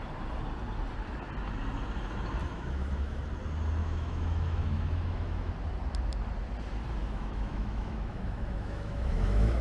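City street traffic: cars passing on the road beside the pavement, a steady hum of tyres and engines. A low engine rumble swells about two and a half seconds in and again just before the end.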